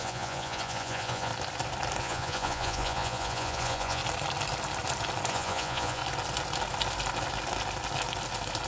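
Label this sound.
simmering pot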